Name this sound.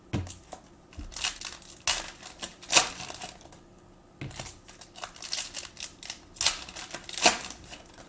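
card pack wrapper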